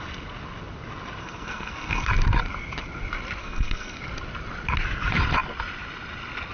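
Shallow water sloshing and splashing at the shoreline under a steady hiss, broken by several sharp knocks and thumps as the action camera is picked up and handled.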